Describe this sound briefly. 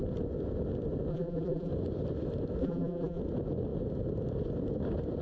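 Steady rush of wind buffeting the microphone on a 125cc Honda motorcycle riding at speed, with the engine and tyre noise blended into it rather than standing out.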